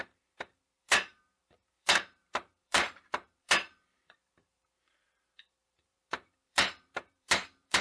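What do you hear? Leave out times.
Hammer blows on a deck screw used as a punch, driving the built-in spindle motor out of a Seagate hard drive's aluminum housing.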